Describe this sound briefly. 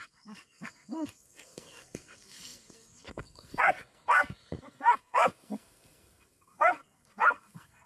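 Dogs play-fighting, with about ten short, sharp barks in quick clusters.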